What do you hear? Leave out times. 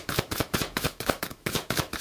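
A deck of tarot cards being shuffled by hand from one hand into the other.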